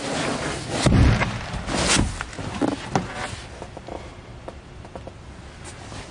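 Thumps and knocks from handling the hinged storage lids and cushions of a fiberglass boat's stern couch. There is one loud thud about a second in, a second thud about a second later and a smaller knock after that, with shuffling between them.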